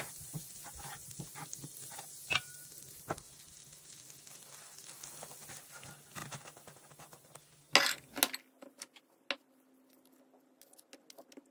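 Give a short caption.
Table knife and fork working food on a plate and a wooden board: scattered taps, clicks and scrapes as avocado is spread on toast and sun-dried tomatoes are forked out of a glass jar.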